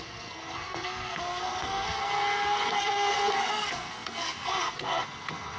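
Twin 5.5-turn brushless electric outboard motors of an RC mono-hull boat running at speed, a steady whine that rises slightly in pitch, is loudest around the middle and fades about three and a half seconds in. Scattered sharp clicks sound throughout.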